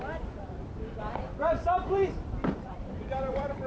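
Voices calling out on a soccer field, with a loud call near the middle, and two sharp knocks about a second apart.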